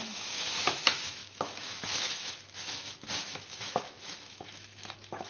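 Metal spoon stirring a thick, wet spice paste in a stainless steel bowl: a soft squishing scrape broken by a few light clicks of the spoon against the bowl.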